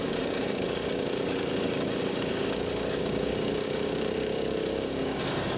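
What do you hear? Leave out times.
A Stoxkart's engine running hard, heard from inside the cockpit over rough road and track noise.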